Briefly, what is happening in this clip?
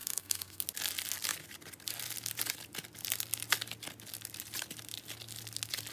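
Hands squeezing and pressing slime, giving a dense run of small crackles and pops as trapped air bursts.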